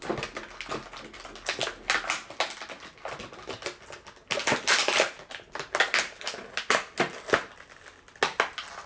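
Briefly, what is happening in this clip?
Thin clear plastic toy packaging crackling and crinkling as it is handled and pulled open. It comes in irregular bursts.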